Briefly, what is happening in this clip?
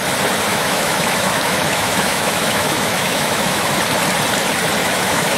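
Shallow stream running over stones and around mossy rocks, a steady rush of water.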